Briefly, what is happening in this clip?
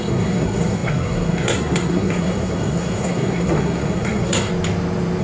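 Thin stream of water from a kitchen tap running steadily over a hanging plastic teaspoon into a stainless steel sink, with a few sharper drips and splashes, over a steady low hum.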